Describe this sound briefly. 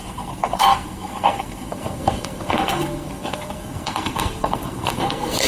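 Hands handling a wire and a small steel spring terminal on the Philips EE2000 kit's plastic chassis: scattered small clicks and light rustles at irregular intervals over near silence.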